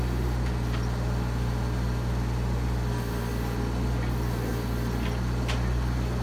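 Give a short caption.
Bobcat E20 mini excavator's diesel engine idling steadily.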